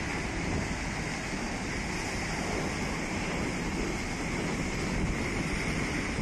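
Sea surf breaking and washing over rocks, a steady rushing noise, with wind buffeting the microphone.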